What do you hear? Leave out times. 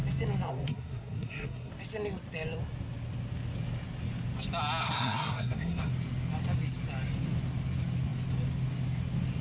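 Car engine and road noise heard from inside the cabin while driving, a steady low hum.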